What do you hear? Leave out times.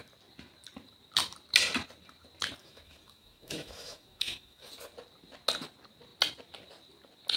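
Close-up eating by hand: chewing and wet mouth smacks in short, irregular clicks as rice and curry are eaten from the fingers.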